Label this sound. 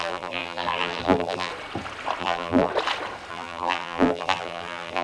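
boat paddle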